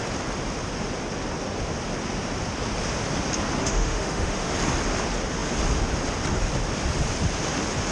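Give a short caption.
Whitewater rapids rushing and churning around an inflatable raft, a loud, steady wash of river noise with a few brief surges.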